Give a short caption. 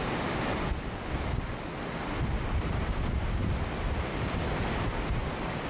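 Waterfall rushing.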